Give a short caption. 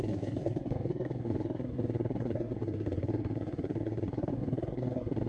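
Four-stroke 450 cc single-cylinder dirt bikes idling steadily.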